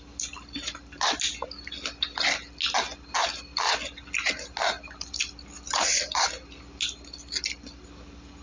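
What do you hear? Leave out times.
A person chewing crisp raw fruit from a rujak of mango and starfruit in a thick sauce, close to the microphone.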